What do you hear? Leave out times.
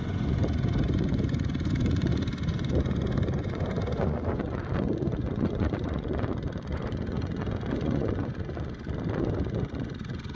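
Two-wheel walking tractors' single-cylinder diesel engines running under load while hauling trailers of rice sacks through deep mud.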